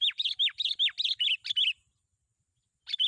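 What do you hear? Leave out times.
Sooty-headed bulbul calling.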